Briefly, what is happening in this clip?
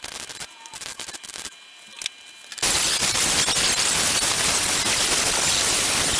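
Arc welding on a car's steel sill: a few short crackling bursts of tack or stitch welds.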